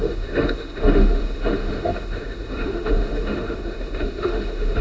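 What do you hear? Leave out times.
Water rushing and splashing along the hull of a Sunfish sailboat under way, with a few sharp knocks.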